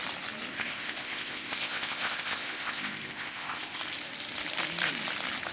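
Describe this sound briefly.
Jets of a floor fountain spraying and splashing onto wet paving stones.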